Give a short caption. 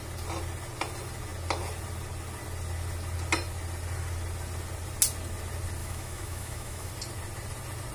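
Mustard seeds spluttering in hot oil in a kadai, with urad dal frying alongside.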